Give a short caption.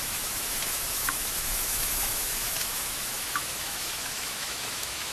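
Steady rain falling.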